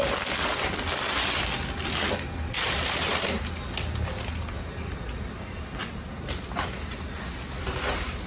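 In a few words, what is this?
plastic packaging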